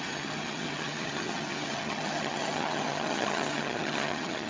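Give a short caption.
Freight train of tank cars and covered hoppers rolling past close by: steady, loud noise of steel wheels on the rails.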